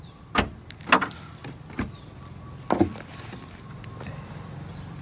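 Boot lid of a Nissan Teana being unlatched and lifted open: four sharp clicks and knocks, the loudest about a second in.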